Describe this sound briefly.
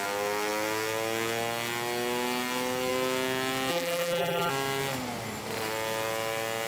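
Lambretta scooter's two-stroke single-cylinder engine through a SIP Nordspeed touring exhaust, pulled hard under full throttle.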